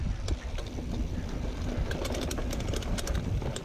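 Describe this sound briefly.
Mountain bike ridden over rough, grassy singletrack: loud wind rushing over the microphone with tyre rumble and the bike rattling over bumps.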